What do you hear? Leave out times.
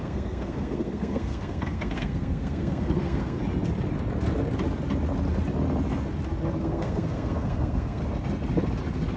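Railway coaches and wagons rolling past close by: a steady rumble of steel wheels on the rails with clickety-clack.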